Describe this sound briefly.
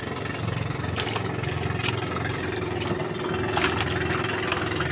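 Outrigger fishing boat's engine running steadily while trolling, a low even hum, with a few faint knocks now and then.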